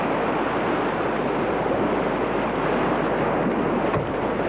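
Steady rushing noise, with a faint click about four seconds in.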